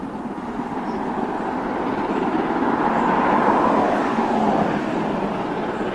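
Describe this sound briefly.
Steam locomotive hauling a train, heard approaching from a distance: a steady rush of exhaust and train noise that grows louder as it nears.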